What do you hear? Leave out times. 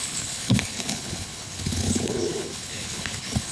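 Birds chirping faintly in short high calls.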